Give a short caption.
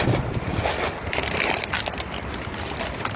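A plastic bag of dry cat food crinkles as kibble is shaken out onto concrete.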